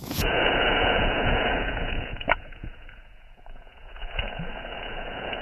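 Lake water sloshing and lapping around a hand holding a tiger trout underwater for release, with a couple of small sharp ticks, one about two and a half seconds in and another a little after four seconds.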